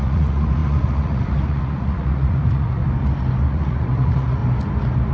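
Semi-truck diesel engine idling: a steady low rumble that does not change.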